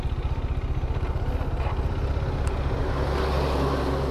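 Motorcycle engine running at low road speed, heard from the bike itself, with a fast, even pulsing beat. A broader rushing noise swells briefly about three and a half seconds in.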